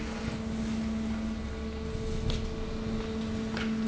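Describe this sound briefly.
Hydraulic waste compactor press running during compaction of mixed waste: a steady hum from its hydraulic power unit, with scattered sharp clicks and knocks from the waste bags shifting.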